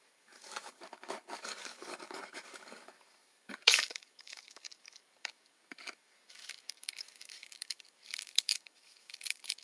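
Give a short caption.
Hands handling eggshells, seashells and potting soil: bursts of crackly rustling with scattered sharp clicks of shell on shell and on a glass cup.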